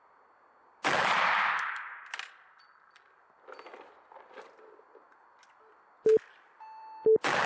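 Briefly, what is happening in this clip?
Three shots from an M1866 Wänzl breech-loading rifle firing 14x33R black-powder cartridges, each a sharp report with a ringing echo. Between shots there are small metallic clicks of the breech and hammer being worked during reloading.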